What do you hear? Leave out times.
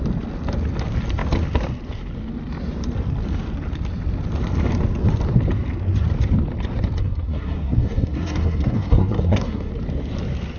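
Mountain bike riding fast down a dirt trail: tyres rolling over dirt and roots, the bike rattling with many small knocks, and wind rushing over the microphone.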